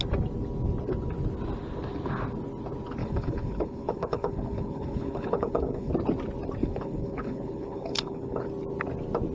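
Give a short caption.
Wind and small waves lapping against a small fishing boat's hull, with scattered light knocks and a faint steady hum.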